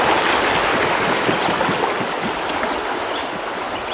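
Shallow river water rushing and rippling over a stony bed around a poled bamboo raft, a steady rush that eases slightly toward the end.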